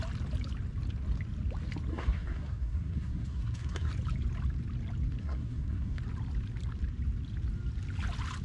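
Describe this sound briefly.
Shallow water in a muddy ditch splashing and trickling.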